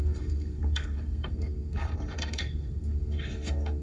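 A thin flat-bladed metal tool scraping and clicking as it tucks a new crankshaft oil seal into the nose of a Lycoming engine's crankcase: a handful of short, sharp clicks and scratchy scrapes over a steady low hum.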